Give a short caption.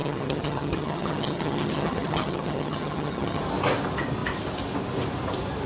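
Steady low rumble of a busy restaurant kitchen, with irregular light clicks and clacks of plastic plates and a plastic scoop as rice is dished onto plates and the plates are stacked.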